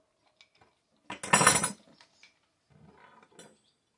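A steel chainsaw bucking spike and its hardware clinking and rattling as they are handled, with a loud clatter lasting under a second about one and a half seconds in and a softer rattle about a second later.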